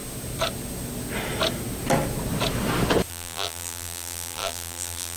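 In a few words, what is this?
clock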